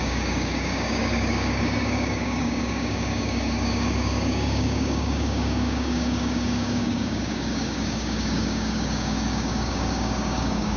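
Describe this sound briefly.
Diesel engine of a SANY wide-body mining dump truck running as the truck drives slowly.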